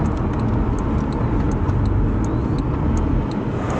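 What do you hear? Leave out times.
Supercharged VW Golf R32's VR6 engine and exhaust revving.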